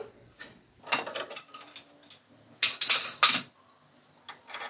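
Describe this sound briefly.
Steel bar clamps on a wooden panel glue-up being worked by hand.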